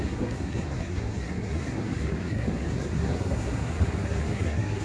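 Freight cars of a long mixed freight train rolling past, a steady low rumble of steel wheels on the rails.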